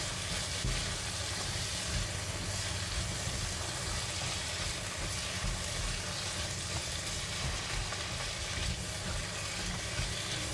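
Green beans frying in a non-stick wok with their seasoning, a steady sizzle, while a silicone spatula stirs and tosses them, with a few light scrapes and taps against the pan.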